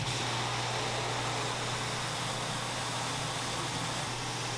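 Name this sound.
running water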